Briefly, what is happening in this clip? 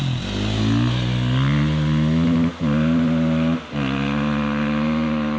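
Single-cylinder four-stroke KTM EXC enduro motorcycle engine revving hard, its pitch climbing and falling again and again with brief throttle cuts between.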